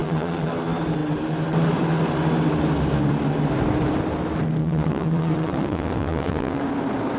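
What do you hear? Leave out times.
Quadcopter's motors and propellers heard from its onboard camera in flight.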